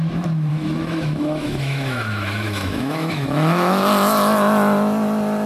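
Small hatchback rally car's engine on a hillclimb run. The revs fall as it slows into a bend, with a couple of small throttle blips. At about three and a half seconds in it accelerates hard out of the corner, loudest as it passes about four seconds in, and pulls away at high revs.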